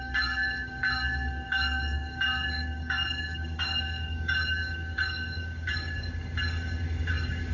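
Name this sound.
railway bell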